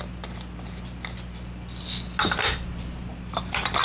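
Light clicks and rattles of small parts and a tool being handled on a workbench, in two short clusters: one about two seconds in and another near the end.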